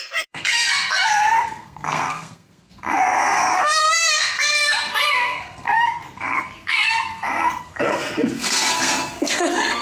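Dogs vocalizing in a run of short pitched whines, yips and barks, some of them wavering.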